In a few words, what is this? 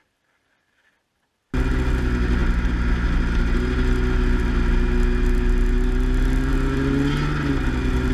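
snowmobile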